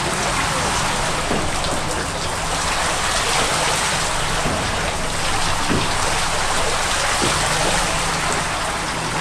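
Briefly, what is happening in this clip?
Water pouring and splashing off the paddles of the ship mill's turning wooden water wheel, a steady rain-like rush.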